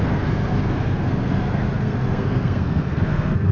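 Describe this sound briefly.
Street traffic noise: a continuous rumble of vehicles on the road.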